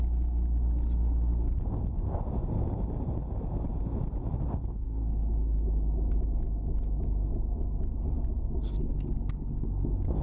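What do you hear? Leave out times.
Dodge Neon SRT-4's turbocharged 2.4-litre four-cylinder running through a side-exit exhaust while driving, with a heavy low rumble.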